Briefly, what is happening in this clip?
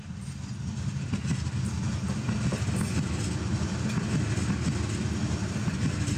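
A 205 series electric commuter train passing over a level crossing close by, wheels rumbling with a rapid clatter of clicks over the rail joints.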